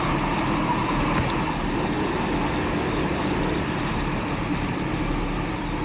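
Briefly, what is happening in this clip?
CFMOTO 450SRS parallel-twin engine running at speed under loud wind rush over the microphone.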